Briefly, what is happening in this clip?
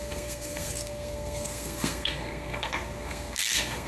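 Hand ratchet wrench snugging the crankcase bolts of a Subaru EJ22T engine block: a few faint clicks.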